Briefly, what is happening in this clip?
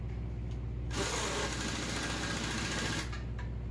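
Pneumatic impact wrench rattling on the cylinder head nuts of a 16-cylinder marine engine, in two runs.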